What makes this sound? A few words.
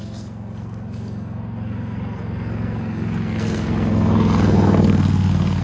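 car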